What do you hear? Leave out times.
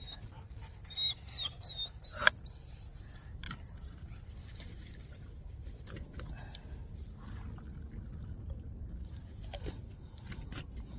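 Sharp metal clicks and scrapes as nails are pushed in around the rim of a cardboard-filled tin can stove.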